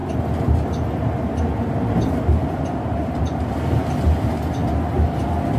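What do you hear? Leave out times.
Inside a city transit bus on the move: a steady low rumble of engine and road noise, with a steady whine over it and a few faint rattles.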